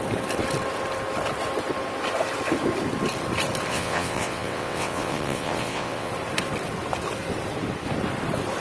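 Sea water sloshing and splashing against seaweed-covered rocks, with a hooked bluefish thrashing in the foamy shallows and wind buffeting the microphone. A faint steady hum sits in the background and fades out near the end.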